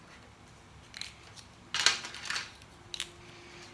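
Felt-tip markers being handled on a table: a few short clicks and scrapes, the loudest about two seconds in, as one marker is capped and put down and another is uncapped.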